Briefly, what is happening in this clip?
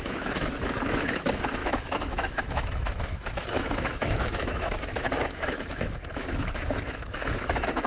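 Mountain bike ridden fast down a dirt jump trail: steady wind rush on the microphone and tyre noise, with frequent rattles and knocks from the bike over bumps and jump landings.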